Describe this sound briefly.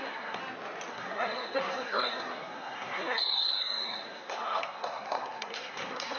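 Sounds of a basketball game in a gym: the ball bouncing on the hardwood court, with many short sharp clicks, and players and spectators calling out, all echoing in the large hall.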